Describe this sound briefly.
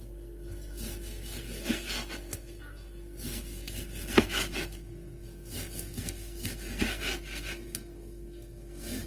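Kitchen knife slicing a tomato on a cutting board.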